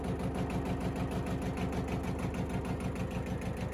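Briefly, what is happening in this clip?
Yanmar YM2210 compact tractor's diesel engine idling steadily, with a quick, even run of firing pulses.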